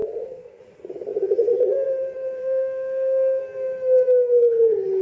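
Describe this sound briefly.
Barbary dove (Indonesian puter) cooing: two short rolling coos.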